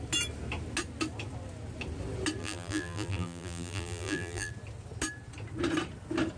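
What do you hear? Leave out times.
Metal spatula clacking and scraping on a flat dosa griddle as a dosa is folded and cut into pieces: irregular sharp clacks, some with a brief ring, over a steady low hum.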